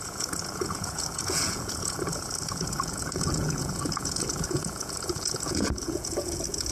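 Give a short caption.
Underwater water noise picked up by a camera in its housing.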